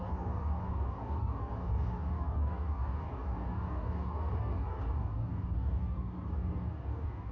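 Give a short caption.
Running noise inside a Siemens S700 light rail car under way between stops.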